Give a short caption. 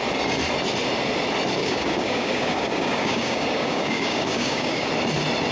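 Long container freight train rolling past at close range: a steady rumble of wagons, with the wheels clacking over the rail joints.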